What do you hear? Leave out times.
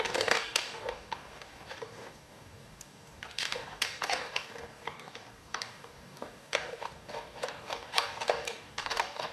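Ratchet wrench clicking in about six short runs of rapid clicks as the bolts holding down the engine's top cover are tightened.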